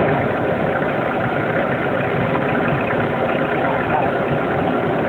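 A single sharp knock just after the start, then near silence with a faint steady hiss.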